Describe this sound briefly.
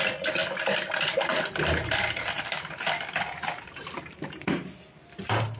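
Soda poured over ice into a glass jug of mango pulp, fizzing and crackling with ice clinking against the glass.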